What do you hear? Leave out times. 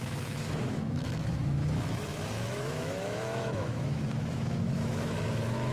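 Several demolition derby pickup trucks' engines revving hard and running together, their pitch repeatedly rising and falling as they accelerate and back off, over a constant haze of engine and tyre noise.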